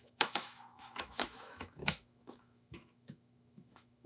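Laptop power adapter and its cord being handled and plugged in: a rustle with several sharp clicks and knocks over the first two seconds, then a few faint taps.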